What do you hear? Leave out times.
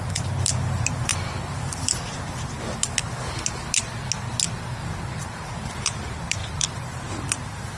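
Balisong (butterfly knife) being flipped, its handles clacking in sharp, irregular clicks, often in quick pairs or clusters, over a low rumble.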